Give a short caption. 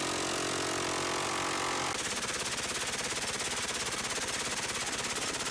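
Helicopter door-mounted machine gun firing in long sustained bursts.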